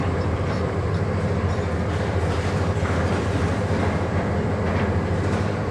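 Hitachi 870 XXL demolition excavator's diesel engine running with a steady low drone, with a few faint knocks over it.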